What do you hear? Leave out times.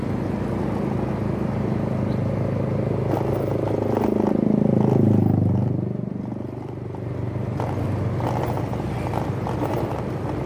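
Motorcycle riding in traffic: steady engine and road noise.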